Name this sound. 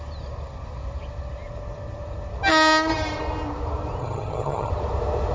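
train horn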